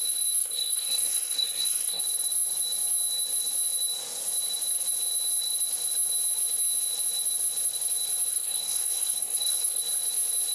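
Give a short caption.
Shower water running steadily.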